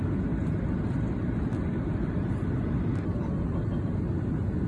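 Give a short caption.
Jet airliner cabin noise heard from a window seat during the descent to land: a steady, even rush of engine and airflow noise, heaviest in the low end.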